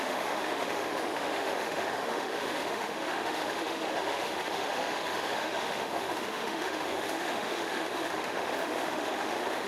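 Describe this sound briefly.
Freight train passing close by: tank cars and covered hoppers roll over the rails with a loud, steady wheel-on-rail noise that holds at one level throughout.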